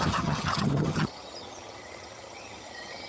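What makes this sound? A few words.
footsteps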